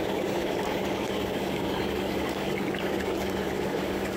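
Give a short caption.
Water lapping and gurgling gently around moored sailing boats, with scattered light clicks and knocks.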